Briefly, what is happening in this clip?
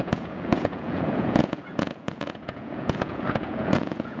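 Europirotecnica fireworks display.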